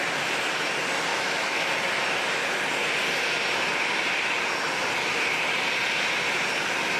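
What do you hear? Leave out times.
Boeing 777-300 jet engines running steadily as the airliner touches down and rolls out on a wet runway.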